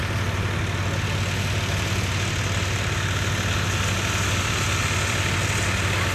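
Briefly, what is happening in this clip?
A steady, unchanging engine drone with a low hum.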